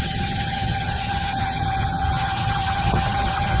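Steady background hiss and low hum, with one faint click about three seconds in.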